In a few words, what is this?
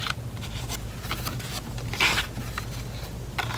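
paper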